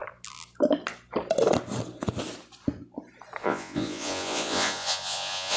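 Handling noise from a plastic water bottle, a string of small clicks and taps as it is drunk from and set down. About four seconds in, a steady rustling hiss begins as a tissue is pressed to the face and the nose is blown into it.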